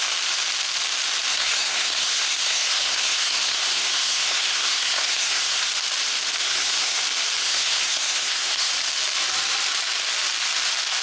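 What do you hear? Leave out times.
Vegetables frying in olive oil in a nonstick frying pan, a steady sizzle throughout.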